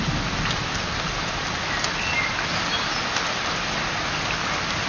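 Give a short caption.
Heavy, steady rain pattering down in a downpour.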